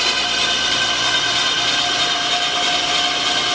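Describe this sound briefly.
Starter cranking the hydrolocked Mustang engine with all its spark plugs out, to clear water from the cylinders.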